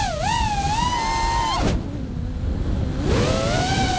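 FPV quadcopter's motors and propellers whining, the pitch rising and falling with the throttle. A little under two seconds in the throttle is cut and the whine drops away, then climbs back up near the end, over a low rumble.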